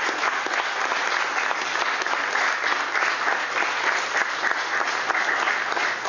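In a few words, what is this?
audience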